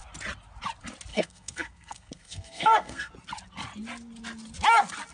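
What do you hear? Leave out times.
A dog giving short high-pitched barks, about six in all at uneven intervals, with faint clicks between them.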